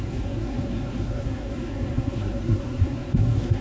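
Steady electrical hum from a sound system, with a few soft low thumps and one sharper thump a little past three seconds in.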